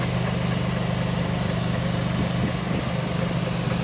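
A small motor humming steadily at an even pitch, with no change in speed.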